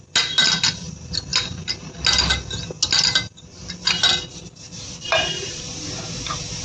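A steel spoon scraping and clinking in a stainless steel tea strainer, pressing ground liquorice root through the mesh to sift the powder from the fibre. It makes a run of short scrapes and taps, and about five and a half seconds in it turns to a steadier rubbing hiss.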